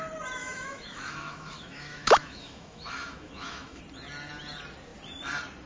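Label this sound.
goose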